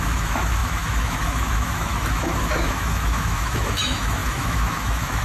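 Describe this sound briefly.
Beef and vegetables sizzling steadily in a wok.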